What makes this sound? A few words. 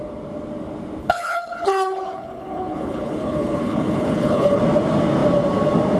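freight train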